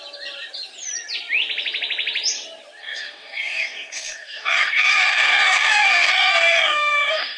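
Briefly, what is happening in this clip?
Wild birds singing and chirping in the trees, many short calls overlapping.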